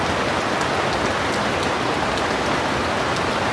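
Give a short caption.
Heavy rain falling steadily on a metal roof.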